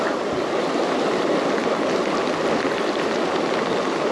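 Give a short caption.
A fast-flowing river rushing steadily.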